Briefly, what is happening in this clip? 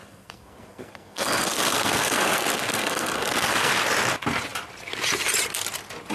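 Rustling and crinkling as stone-wool (Rockwool) acoustic insulation slabs and their plastic wrapping are handled.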